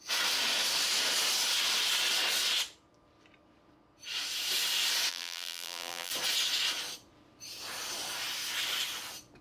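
Compressed air hissing from a hose nozzle in three blasts of two to three seconds each, the last one a little quieter.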